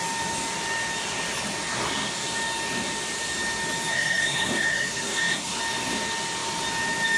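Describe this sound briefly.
Kongsberg XP cutting table's high-speed milling spindle, at 55,000 rpm, routing 1-inch Gatorfoam board at 500 inches a minute. It makes a steady high whine over a dense rushing noise, with a few faint ticks.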